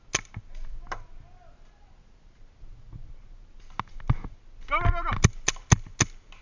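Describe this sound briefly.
Paintball markers firing.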